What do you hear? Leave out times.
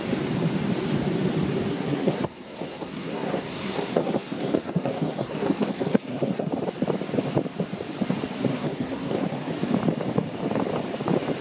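Wind buffeting the microphone over the rush of churning wake water from a moving motorboat: a loud, steady noise that surges and dips.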